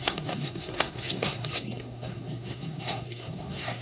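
Cocker spaniel puppies stirring in dry cedar-chip bedding: a crackly rustle of wood shavings with many quick clicks, busiest in the first two seconds, over a low steady hum.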